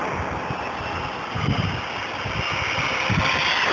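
Brushless electric motor of an OFNA GTP 1/8 on-road RC car whining at speed, the high whine climbing and getting louder toward the end as the car makes a pass, over a rushing wind rumble on the microphone with two low thumps.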